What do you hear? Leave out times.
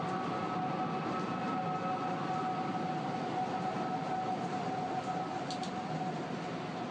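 An eerie two-toned whistle set up by strong wind around the unfinished One World Trade Center: two steady tones, one above the other, held over a rushing haze of wind noise. It is heard only on very windy days and is thought to come from a wind-tunnel effect through the site's open windows and construction.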